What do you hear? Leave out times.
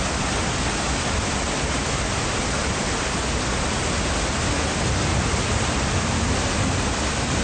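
Waterfall rushing: a steady, even noise of falling water.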